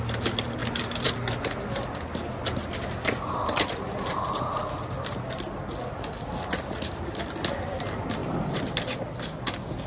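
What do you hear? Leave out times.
Street ambience while walking.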